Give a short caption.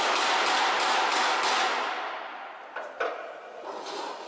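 Sheet-metal bending and locking machine for solar water heater outer tanks pressing plate seams together.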